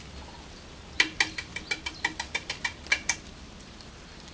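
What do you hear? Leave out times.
Sharp taps and knocks from food preparation.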